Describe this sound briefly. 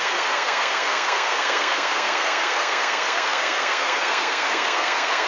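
Rushing river water, a steady, even hiss of flowing water with little low rumble.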